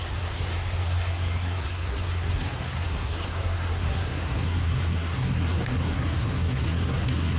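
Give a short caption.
Steady rain falling.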